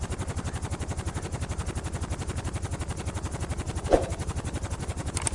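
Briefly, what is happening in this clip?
Helicopter rotor running steadily: a fast, even chopping of the blades with no change in pace.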